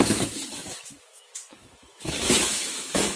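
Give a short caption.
Irregular rustling, scraping and crinkling of a cardboard box and its packing as a woven plastic-tape basket is pulled out and handled, with several louder bursts.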